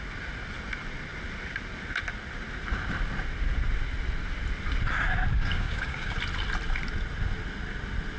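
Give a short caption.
Water splashing and pouring as a bowl of salmon fry is tipped into a hatchery rearing trough, over the steady trickle of the trough's running water.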